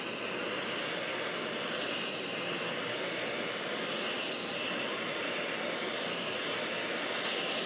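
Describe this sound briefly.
Handheld gas torch burning with a steady hiss as its flame is swept back and forth across pine boards, scorching the wood.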